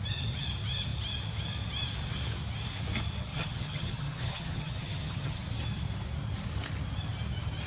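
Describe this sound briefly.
Forest ambience: insects keep up a steady high-pitched drone.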